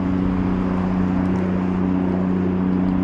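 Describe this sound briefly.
A steady mechanical hum, like an engine or motor running at a constant speed, with a few faint clicks.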